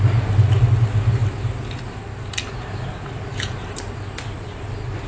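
A person chewing a mouthful of soft banana, with a few short wet mouth clicks spread through it. A low hum underneath fades out about a second in.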